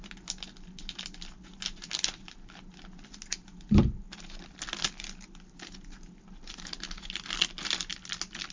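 Thin plastic packaging crinkling and rustling as a sealed plastic bag is cut with scissors and pulled open by hand, with many small clicks. A single thump about four seconds in, and the crinkling grows busier over the last few seconds.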